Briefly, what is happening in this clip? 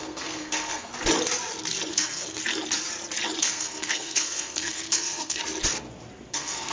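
Milk squirting from a cow's teats into a metal bucket during hand milking: a quick steady rhythm of hissing spurts landing in the milk already in the pail.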